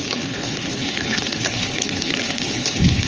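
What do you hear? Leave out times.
Light rain falling.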